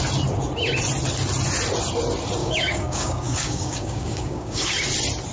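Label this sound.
dry leaves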